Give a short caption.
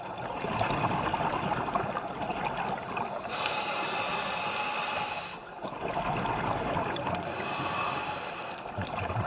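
Scuba regulator breathing heard underwater.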